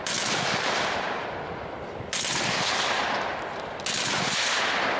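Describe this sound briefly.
Machine-gun fire.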